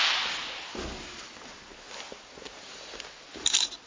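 A sharp slap that fades over about a second, then a low thud about a second in and a few quick sharp slaps near the end: partners starting a grappling drill on gym mats.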